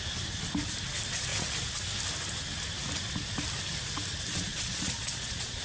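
Steady outdoor hiss with scattered small crackles and clicks of dry leaf litter being disturbed as macaques shift and handle a mango.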